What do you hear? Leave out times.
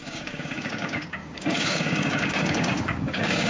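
Small scooter engine running.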